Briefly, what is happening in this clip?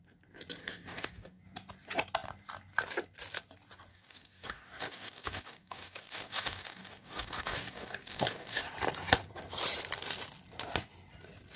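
Cardboard product box being handled and opened.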